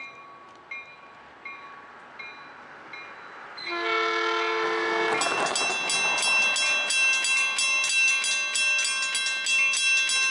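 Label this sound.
train horn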